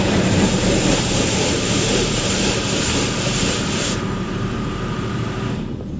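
Water Wizard automatic car wash running over the van, heard from inside the cabin: water spray hissing against the body over a steady low machine hum. The spray hiss thins about three and a half seconds in and falls away further near the end.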